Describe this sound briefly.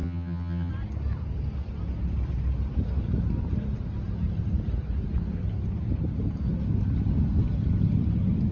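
Wind buffeting the microphone while walking outdoors.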